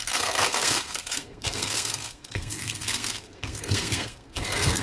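Clear plastic protective film on a diamond painting canvas crinkling as a hand smooths and lifts it, in several bursts with brief pauses between.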